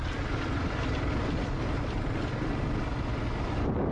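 Yamaha R15 V2's single-cylinder four-stroke engine running steadily as the motorcycle rides along a stony dirt track, mixed with wind noise on the action-camera microphone.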